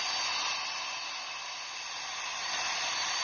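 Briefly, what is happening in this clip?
Electric drill spinning a buffing pad against a plastic headlight lens: a steady hiss with a thin high motor whine.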